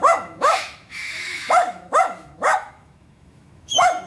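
Small dog barking in short, high, sharp barks: three quick barks, then three more, a pause, and a single bark near the end.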